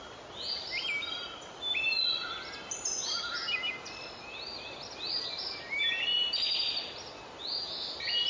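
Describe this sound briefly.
Several songbirds chirping and singing in short, overlapping phrases, over a faint steady hiss.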